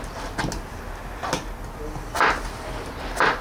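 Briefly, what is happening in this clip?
Kitchen knife cutting peeled potatoes into quarters on a cutting board: about five sharp, irregularly spaced knocks of the blade, three of them louder.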